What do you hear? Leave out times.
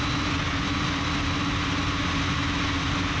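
Multirotor drone's brushless motors and propellers running at a steady hum, heard close up from a camera mounted on the frame, over a low rushing noise of air.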